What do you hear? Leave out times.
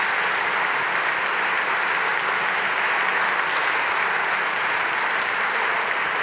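Audience applauding steadily.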